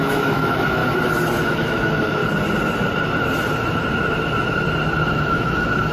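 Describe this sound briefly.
Bombardier R179 subway train slowing on the far track, its traction motors giving a steady high whine over the rumble of wheels on rail. It is the screeching, scraping traction-motor sound the R179 shares with Kawasaki-built cars.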